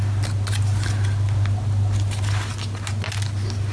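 Paper being handled on a journal page: faint scattered rustles and light clicks as a paper leaf cutout is moved and a flip page is lifted, over a steady low hum.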